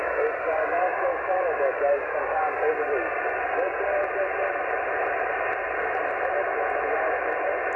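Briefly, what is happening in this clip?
Single-sideband HF radio receiving a distant station on the 20-metre band: a weak voice deep in hiss and static, in narrow, thin audio with nothing above about 3 kHz, plus a few faint steady whistles. The signal is fading in and out under poor band conditions.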